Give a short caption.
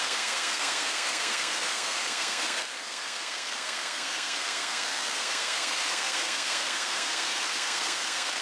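Rushing water of a tall cascading waterfall pouring over rocks into a pool, a steady dense hiss.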